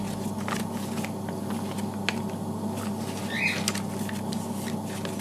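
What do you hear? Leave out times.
Paper and envelopes handled at a kitchen counter: light rustles and small taps scattered through, over a steady low electrical hum.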